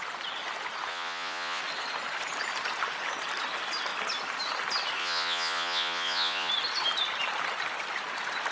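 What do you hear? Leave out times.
River water rushing steadily over a shallow riffle, with small birds singing in quick repeated chirps in several spells over it.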